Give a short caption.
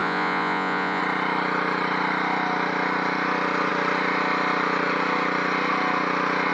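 Gas-engine pressure washer running steadily, its small engine humming under the loud hiss of the high-pressure spray.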